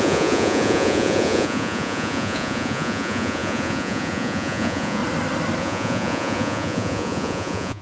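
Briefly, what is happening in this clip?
Propane burner under a homebuilt brewing stand running with a steady rushing noise.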